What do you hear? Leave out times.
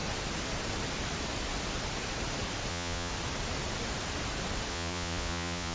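Loud, steady static hiss, spread evenly from low to high pitch, unchanging throughout.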